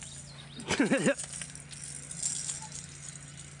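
A fishing cast about a second in: a brief rattling swish of rod and line running off the reel, with a short wavering voiced sound at the same moment. Fainter rustling follows, over a low steady hum.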